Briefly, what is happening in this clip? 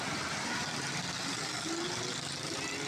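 Motorcycle engine running close by as it passes, over steady street traffic noise.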